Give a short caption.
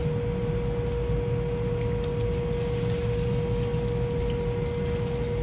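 Steady low rumble with a constant hum from commercial kitchen equipment.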